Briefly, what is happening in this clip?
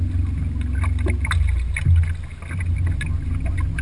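A steady low rumble aboard a bass boat, with scattered clicks and knocks.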